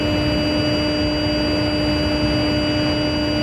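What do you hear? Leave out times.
Long-bar induction hardening and tempering line running: a steady, loud industrial drone with a held low hum and several steady high whines over it.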